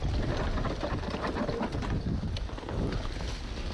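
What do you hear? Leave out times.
Wind buffeting the microphone of a GoPro on a downhill mountain bike, over the rumble of tyres on rough dirt trail, with frequent quick clicks and knocks as the bike rattles over bumps.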